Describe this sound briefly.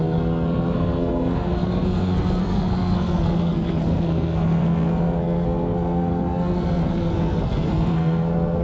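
Pit bike's single-cylinder four-stroke engine at racing speed, heard on board: its pitch climbs again and again under acceleration out of the corners and drops back between them. Other pit bikes run close by.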